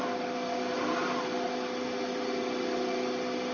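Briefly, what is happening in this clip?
Metal lathe running with a steel gear spinning in its chuck while a tool bores and faces it, a steady hum with several tones.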